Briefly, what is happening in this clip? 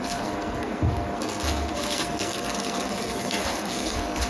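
Plastic packaging crinkling and rustling in irregular snips and crackles as it is cut open with scissors and the contents pulled out.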